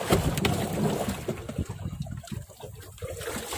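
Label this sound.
wind and waves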